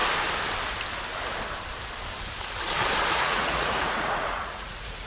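Small waves washing onto a shingle beach: a hiss that swells near the start and again about two and a half seconds in.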